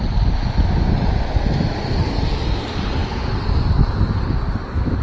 Sound effects > Vehicles
tampere car2
automobile, vechicle, car